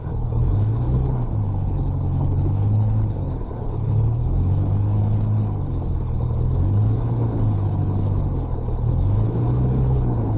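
Jabiru UL-450's four-cylinder Jabiru 2200 engine and propeller running at low taxi power, heard from inside the cabin. A steady drone whose pitch rises and falls slightly as the throttle is worked.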